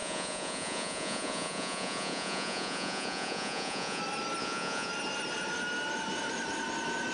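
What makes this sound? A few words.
helicopter engine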